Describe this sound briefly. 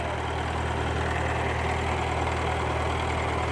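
A crane's diesel engine running steadily under load as it hoists an overturned tractor on lifting straps, its low hum slowly growing louder.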